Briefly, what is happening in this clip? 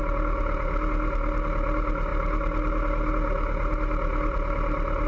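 Kawasaki ZX-14R's 1441 cc inline-four idling steadily while the bike stands still.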